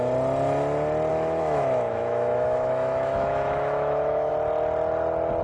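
BMW E31 8 Series (840i) V8 accelerating hard away, engine note climbing, with an upshift about one and a half seconds in that drops the pitch before it climbs again through the next gear.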